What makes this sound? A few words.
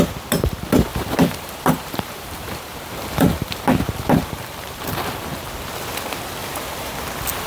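wood chopping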